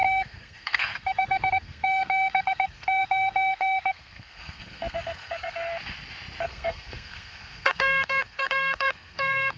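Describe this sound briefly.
Morse code (CW) from the speaker of a homebrew direct-conversion QRP transceiver: a single steady tone keyed on and off in dots and dashes.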